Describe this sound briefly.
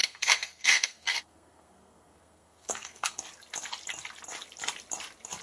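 Hands kneading raw chicken thigh pieces in their marinade in a stainless steel bowl, working the liquid into the meat.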